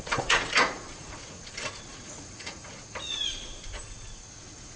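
Two sharp metallic clicks about half a second in, then a fainter one, from hand work on the old tractor's hood and sheet-metal body. A bird gives a short falling chirp about three seconds in.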